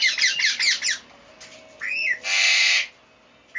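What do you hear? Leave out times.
Juvenile Congo African grey parrots calling as they feed.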